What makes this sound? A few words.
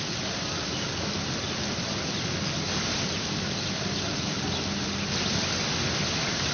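waterfall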